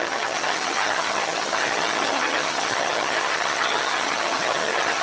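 Steady rush of running water in a polar bear's pool enclosure, with faint voices of onlookers underneath.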